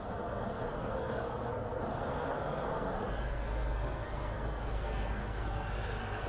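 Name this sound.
camp stove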